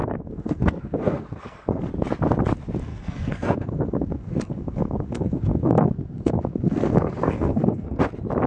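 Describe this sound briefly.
Wind buffeting the microphone.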